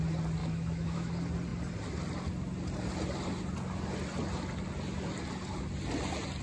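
Water slapping and splashing against a Buccaneer 18 sailboat's hull as it runs through jet ski wake under spinnaker, with wind noise on the microphone. A steady low hum fades about one and a half seconds in.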